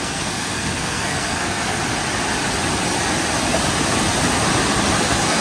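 Waterfall's steady rush of falling water, a constant even hiss that grows gradually louder.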